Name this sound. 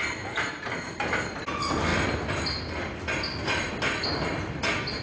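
winch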